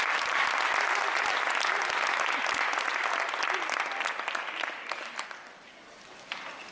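Audience clapping, dense and loud at first, then thinning and dying away about five and a half seconds in.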